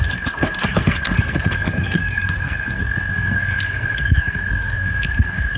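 Ridden pony's hooves thudding on sand arena footing in an irregular run of dull beats, with one louder thump about four seconds in.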